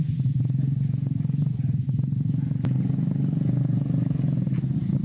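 An engine running steadily with an even low rumble, and a single sharp click about three seconds in.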